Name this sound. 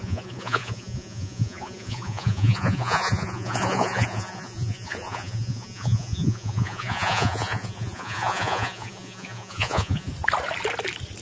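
fish splashing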